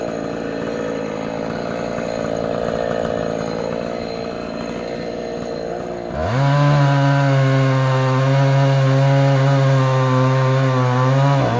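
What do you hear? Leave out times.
Chainsaw engine running at a low, steady idle.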